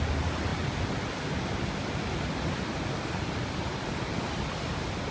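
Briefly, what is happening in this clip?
Steady rushing roar of the Niagara River rapids and Horseshoe Falls, a continuous wash of water noise, with an uneven low rumble of wind on the microphone underneath.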